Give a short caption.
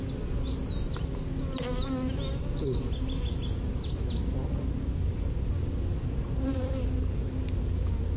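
Honeybees buzzing around an opened hive: a steady low hum.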